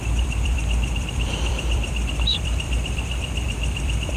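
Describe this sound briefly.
Night insects chirping.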